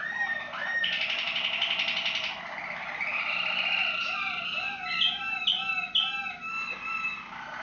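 Waterslager (Malinois) canaries singing: a run of rising whistled notes, then a fast rolling trill about a second in, then lower bubbling, water-like notes with three quick falling calls over them near the end.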